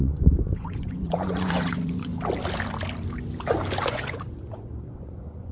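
Water splashing and sloshing for about four seconds, starting about half a second in, as a beaver moves off from the shallows and swims away, over a low steady rumble.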